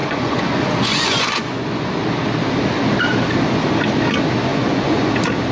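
Milwaukee cordless power tool running exhaust manifold bolts into the cylinder head, a steady run with a louder burst about half a second in and a few clicks.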